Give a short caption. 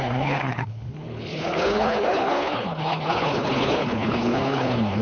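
Rally car engines on a gravel stage. First a Mitsubishi Lancer Evo's turbocharged four-cylinder holds high revs through a slide.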